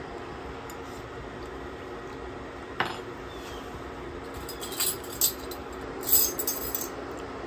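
Metal measuring spoons jangling and clinking together in two short bursts, about four and a half and six seconds in, after a single light tap about two and a half seconds in, over a steady low hum.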